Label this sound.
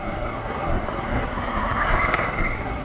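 wind noise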